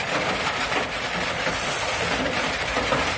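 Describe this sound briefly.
Kitchen knife slicing a peeled banana into thin strips on a wooden cutting board, with a few faint, irregular taps of the blade against the board, over a steady background noise.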